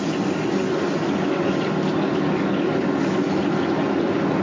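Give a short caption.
Wok frying over a high-flame gas burner: a steady roar with oil sizzling.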